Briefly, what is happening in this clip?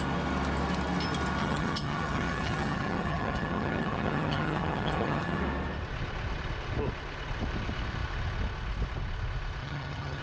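Kubota compact tractor's diesel engine running steadily under way.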